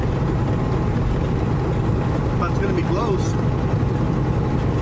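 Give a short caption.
Semi-truck engine and road noise droning steadily inside the cab at highway speed.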